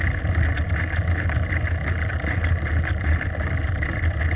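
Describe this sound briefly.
Steady wind and rolling road noise picked up by a GoPro camera mounted on a moving bicycle. It is a continuous low rumble with no breaks.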